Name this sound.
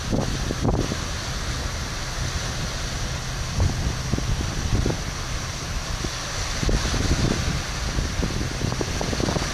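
wind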